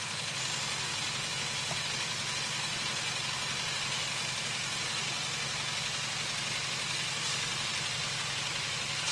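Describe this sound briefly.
Steady background hum and hiss with no distinct events.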